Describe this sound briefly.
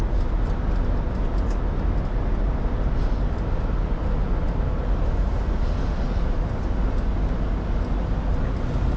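Scania R450 articulated lorry on the move: the steady low rumble of its 13-litre six-cylinder diesel engine mixed with road noise.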